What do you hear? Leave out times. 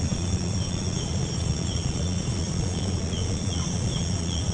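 Night insects chirping steadily in two overlapping repeating rhythms, one high and one a little lower, over a low steady hum.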